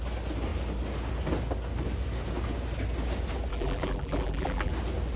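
Heavy machinery: a steady low mechanical rumble with irregular metallic clanks and rattles.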